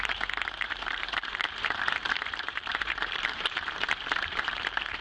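A crowd applauding: many hands clapping steadily and densely, after a commemorative plaque has been handed over.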